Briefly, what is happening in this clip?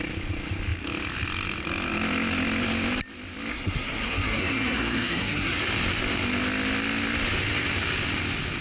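Dirt bike engine heard from the rider's onboard camera, revving up and down over and over as the rider accelerates, shifts and backs off around the track, with a few sharp thumps.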